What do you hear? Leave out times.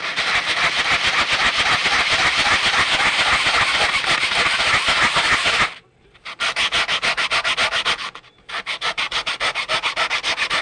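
Plastic model-kit wall rubbed back and forth on a sheet of sandpaper laid flat, sanding it level.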